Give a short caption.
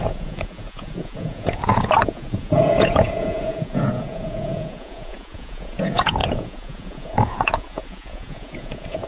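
Muffled underwater sound of a diver handling a speared octopus: a low rumble of water movement with scattered sharp clicks and knocks.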